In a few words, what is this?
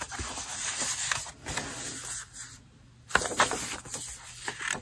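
paper pages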